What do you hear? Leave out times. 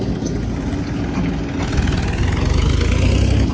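Vehicle engine running steadily at low revs.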